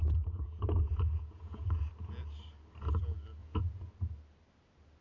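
Low, uneven rumbling with several sharp knocks and rattles, picked up through a handlebar-mounted camera as the mountain bike it is fixed to is moved and jostled; it dies down near the end.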